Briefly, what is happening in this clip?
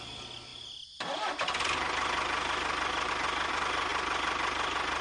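Tractor engine running steadily.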